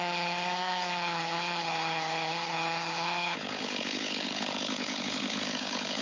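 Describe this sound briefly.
Stihl chainsaw running at full throttle while cutting through a thick log. Its pitch repeatedly sags under load and picks back up.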